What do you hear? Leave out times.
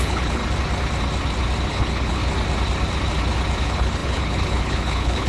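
Articulated city bus idling at a stop with a steady low engine rumble.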